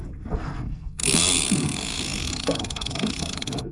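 A fishing reel's line-out clicker buzzing in a rapid run of clicks as a fish takes the bait and pulls line off. It starts about a second in and stops just before the end, over a low steady rumble.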